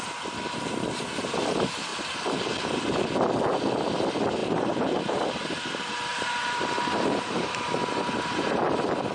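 Engines of a self-propelled forage harvester-baler and a tracked bale wrapper running as they work a rice field: a continuous machine noise that swells and fades.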